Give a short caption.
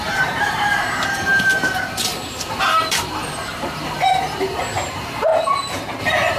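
Animal calls.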